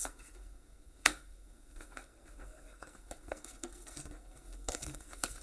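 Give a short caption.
Tarot cards being handled on a table: irregular crisp snaps, flicks and taps of card stock, some sharper than others, over a low steady hum.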